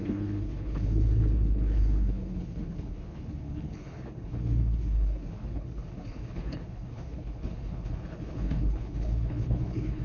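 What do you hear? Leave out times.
An off-road vehicle's engine heard from inside the cab, pulling at low speed over slickrock.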